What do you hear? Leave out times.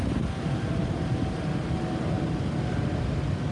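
Airbus A320-214 jet airliner flying over, its CFM56 turbofan engines heard as a steady low rumble with a faint whine on top.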